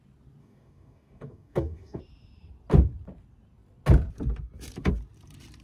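A cargo van's rear doors being opened and handled: a series of sharp knocks and clunks, the loudest about three and four seconds in.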